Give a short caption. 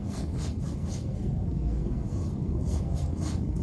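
Big paintbrush stroking black paint onto a stretched canvas.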